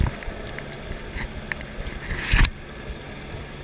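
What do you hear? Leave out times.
Steady background noise broken by several sharp bangs and cracks.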